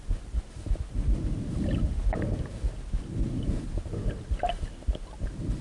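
Underwater sound heard through a submerged camera: a muffled low rumble of moving water that swells and fades every second or two, with a few faint sharp clicks, the clearest about two and a half seconds in.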